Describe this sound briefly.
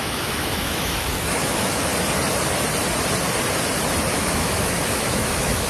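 Muddy flood water from heavy rain rushing and pouring over stepped rock ledges in a wadi: a steady, dense rush of falling water.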